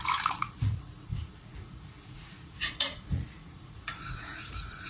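A spoon stirring and clinking against a bowl as instant miso paste is mixed into hot water: scattered light knocks, with a sharp double clink about three seconds in.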